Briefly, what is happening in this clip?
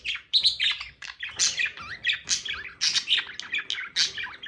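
Budgerigars chattering during courtship: a fast, unbroken stream of short chirps and squawks.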